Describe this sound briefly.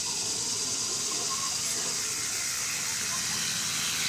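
Steady high insect buzz from crickets or cicadas.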